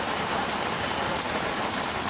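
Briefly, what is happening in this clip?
Heavy monsoon rain falling steadily on a wet road, a constant dense hiss of rain on the surface.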